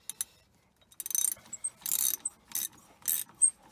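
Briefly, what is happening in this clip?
Half-inch ratchet clicking in short bursts as it is swung back and forth, turning an M14 tap that re-cuts a cross-threaded wheel-bolt hole in a wheel hub.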